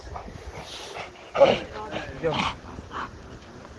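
A dog gives two short, loud barks, about one and a half seconds in and again a second later, amid faint voices.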